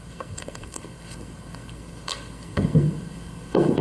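Handling noises from a duct tape roll and a craft knife on a cutting mat: a few faint ticks and a sharp click, then two louder knocks close together near the end as they are set down.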